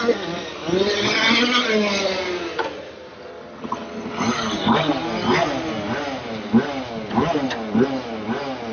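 People talking; the words are not clear enough to make out.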